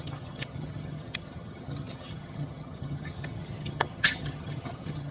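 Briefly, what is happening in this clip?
Long-tailed macaques.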